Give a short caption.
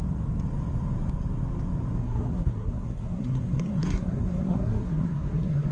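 BMW saloon's engine and road noise heard inside the cabin while it is driven on track, the engine note climbing several times as it accelerates.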